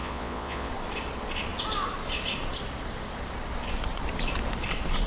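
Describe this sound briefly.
Insects calling in a steady, high-pitched drone that does not let up, with two faint short chirps and a few light ticks over it.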